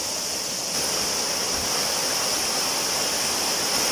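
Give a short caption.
Rushing water of a rocky mountain stream tumbling in small cascades over boulders.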